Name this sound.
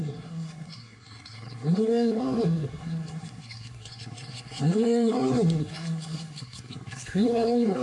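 lion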